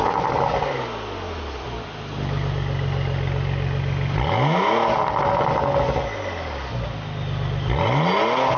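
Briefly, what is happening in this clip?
Porsche Macan Turbo's twin-turbo V6 free-revving through an Armytrix valvetronic exhaust with the valves closed. It settles back to idle between about seven quick throttle blips, each a rise and fall in pitch.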